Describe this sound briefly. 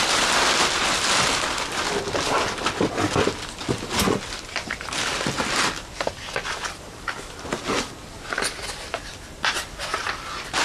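Clear plastic film crinkling and rustling as it is pulled off a stainless steel fire bowl in its cardboard box, with a few sharp knocks from the handling.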